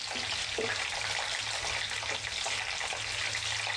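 Whole amla (Indian gooseberries) sizzling as they fry in hot oil in a metal kadai, stirred with a wooden spatula, which gives a few faint knocks. A low steady hum runs underneath.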